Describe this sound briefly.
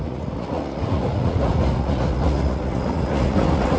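Steam train running on the rails, with a steady rumble and wheel clatter.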